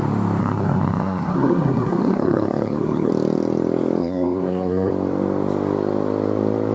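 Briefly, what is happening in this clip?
An engine accelerating hard.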